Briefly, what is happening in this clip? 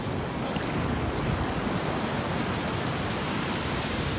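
Steady rushing noise of water.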